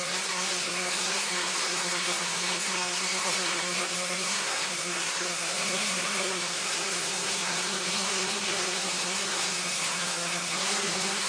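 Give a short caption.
Giant hexacopter's six electric motors and propellers, driven by Castle Creations Phoenix Edge100 speed controllers, hovering with a loud, steady buzzing hum.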